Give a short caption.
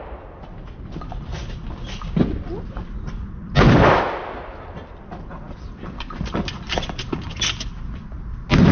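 Gunshots from a long gun during a timed practical-shooting course of fire. There are about seventeen loud shots, each with a short echo.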